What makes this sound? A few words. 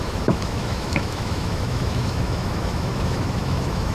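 mug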